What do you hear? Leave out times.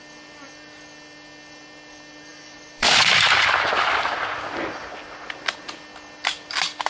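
Three gunshots.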